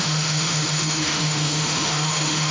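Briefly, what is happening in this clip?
Quadcopter hovering overhead.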